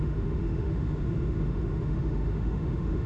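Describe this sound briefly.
Airbus A220 cabin noise while climbing out after takeoff: a steady, loud low drone from the Pratt & Whitney PW1500G geared turbofan engines and the airflow, with a faint steady whine above it.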